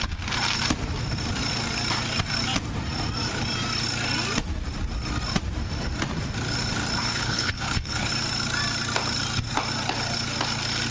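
Aerial fireworks bursting and crackling as sharp, irregular bangs, over a steady low engine hum.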